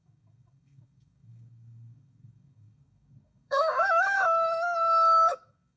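A rooster crowing once, a single cock-a-doodle-doo lasting nearly two seconds. It starts about three and a half seconds in, wavers at first, then holds one steady note before cutting off sharply.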